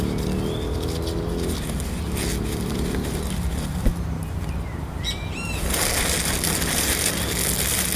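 Birds chirping in short calls, three times, over a low steady background. From about five and a half seconds in there is a rustling of hands in a cloth bag and plastic wrapping.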